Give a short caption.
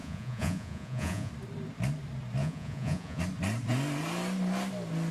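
Off-road vehicle engine revving up and down in quick blips.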